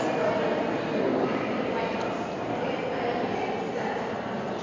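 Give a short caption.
Indistinct background chatter in a large hall.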